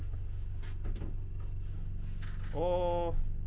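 Steady low mechanical hum of machinery running, with a short hiss about two seconds in.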